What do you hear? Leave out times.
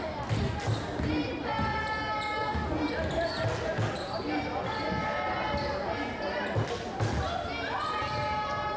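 A basketball bouncing on a sports-hall floor during play, with voices calling out and echoing in the large hall.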